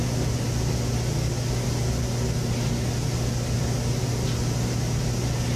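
Steady low hum with an even hiss behind it, the background noise of the interview-room recording, unchanging throughout.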